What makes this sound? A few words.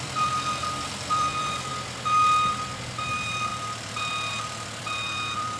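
reversing alarm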